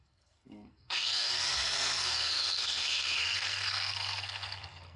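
Milwaukee angle grinder switched on about a second in, its motor whining up to speed, then slowing and fading as its power cord is flexed: power dropping out at a break in the cord.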